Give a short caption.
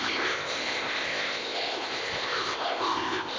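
Several motocross bikes' engines revving hard as they race past, their pitch repeatedly climbing and dropping as the riders accelerate and shift.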